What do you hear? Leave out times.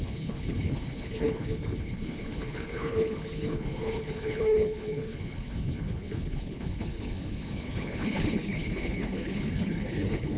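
Container flat wagons of a Class 66-hauled intermodal freight train rolling past: a continuous rumble and clatter of wheels on the rails. Thin wheel squeals come and go.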